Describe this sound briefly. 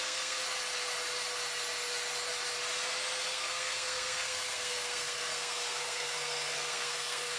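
Handheld angle grinder with a sanding disc running continuously against a wooden knife handle, shaping it: a steady motor whine that sags slightly now and then under load, over a constant rasping hiss of abrasive on wood.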